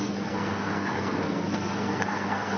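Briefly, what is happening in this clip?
Long-handled iron ladle stirring and sloshing liquid in a large aluminium pan, with repeated knocks and clatter against the metal, over a steady low hum.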